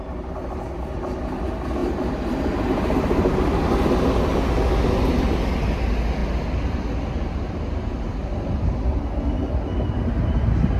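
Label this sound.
train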